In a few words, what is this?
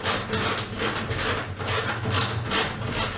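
ratchet wrench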